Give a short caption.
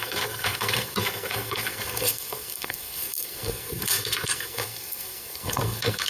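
Irregular small clicks and light taps as fingers twist threaded standoffs through a motherboard into a CPU cooler backplate.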